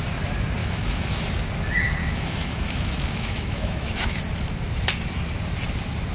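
Outdoor forest ambience: a steady low rumble under faint crackling of dry leaf litter, with two sharp clicks a second apart past the middle. A short high chirp comes about two seconds in.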